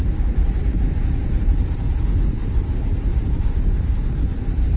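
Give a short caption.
A car driving along at a steady pace: a continuous low rumble of road and tyre noise mixed with the engine, with a faint steady hum above it.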